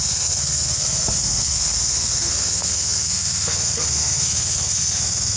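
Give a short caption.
Steady high-pitched drone of a chorus of insects, unbroken throughout, over a low rumble.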